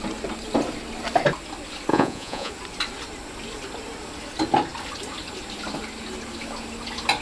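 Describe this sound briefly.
Restaurant kitchen sounds: a steady rush of running tap water, with scattered short clinks and knocks of dishes and utensils.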